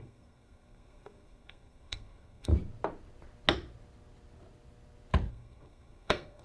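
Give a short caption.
Hex key clicking and tapping against a roof rack crossbar's foot and its screws as they are tightened: irregular sharp clicks, a handful louder than the rest.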